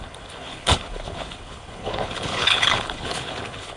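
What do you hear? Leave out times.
Heavy canvas tent bag and folded canvas tent rustling and flapping as they are pulled out and dropped onto snow, with several sharp knocks.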